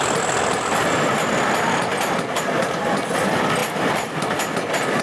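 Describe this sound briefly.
A British Rail diesel locomotive pulling a passenger train away under power.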